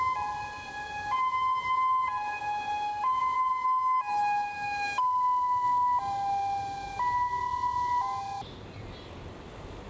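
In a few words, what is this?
ambulance siren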